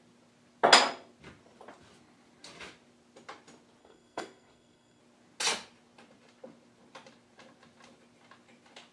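Metal clamps clanking and clicking as they are set over a glued-up board and adjusted: two louder clanks, about a half and five seconds in, with lighter clicks and taps between.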